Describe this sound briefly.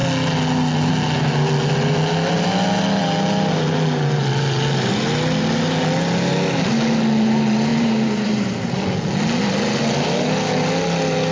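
Engines of demolition derby cars revving up and down continuously as the cars push and ram each other, with more than one engine running at once.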